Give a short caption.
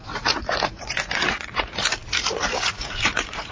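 Plastic-foil chip packets rustling and crinkling in quick, irregular crackles as they are pulled off a snack rack and handled.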